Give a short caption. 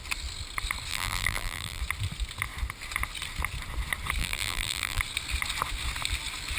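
Mountain bike descending a rough forest trail at speed: a steady rush of tyre and air noise with constant rattling of the bike and many sharp knocks from bumps in the trail.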